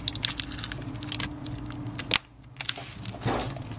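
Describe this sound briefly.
Quick plastic clicks and taps from a Samsung Galaxy S5 being handled and its back cover pressed and snapped into place.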